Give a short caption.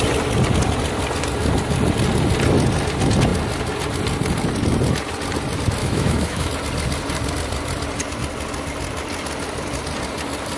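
Ford 3000 tractor's three-cylinder engine running steadily under load while driving a rotary tiller whose tines churn through soil and old corn stalks.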